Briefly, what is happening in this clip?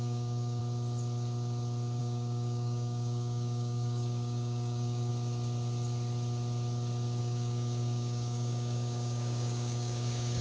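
Steady electrical hum with a stack of evenly spaced overtones and a high hiss underneath, unchanging throughout.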